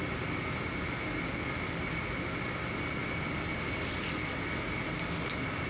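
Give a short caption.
A steady, even droning hum with a thin high whine running through it, like a fan or room machinery.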